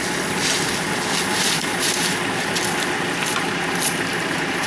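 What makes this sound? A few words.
excavator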